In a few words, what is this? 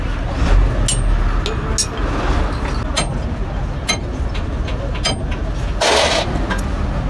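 metal tapping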